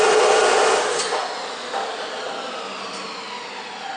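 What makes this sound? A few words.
chop saw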